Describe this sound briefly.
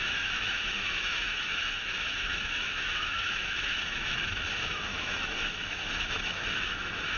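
Motorcycle riding through slow city traffic, with a steady, loud mix of engine and road noise.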